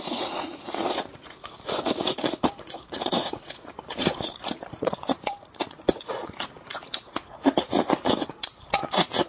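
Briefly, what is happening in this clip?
Close-miked eating of braised fish: chewing, biting and sucking at the flesh, with many quick wet clicks and bursts of crunching throughout.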